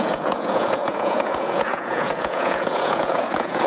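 Skateboard wheels rolling on a concrete sidewalk: a steady rolling rush broken by frequent sharp clicks, about three or four a second.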